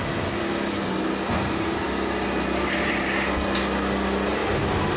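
A motor running with a steady hum, with a brief high chirp about two and a half seconds in.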